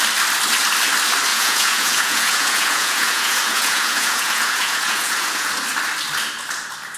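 Audience applauding: dense clapping holds steady for about seven seconds, then dies away.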